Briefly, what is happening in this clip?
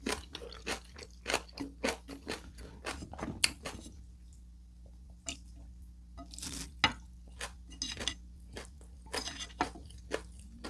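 Close-miked chewing of ramen noodles.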